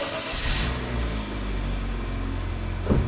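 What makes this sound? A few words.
car engine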